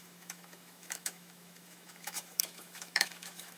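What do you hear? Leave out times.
Scattered clicks, taps and light rattles of hands fitting plastic engine intake parts and a screwdriver working a hose clamp. A faint steady hum sits underneath.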